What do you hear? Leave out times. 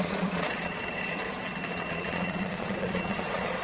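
Prewar Lionel O gauge electric train running on three-rail tinplate track: a steady clatter of wheels with the motor's whir.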